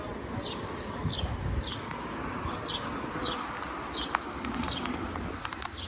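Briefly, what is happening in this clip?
A small bird chirping over and over.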